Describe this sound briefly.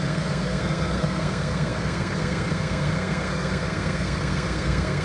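Diesel engine of a Case backhoe loader idling steadily.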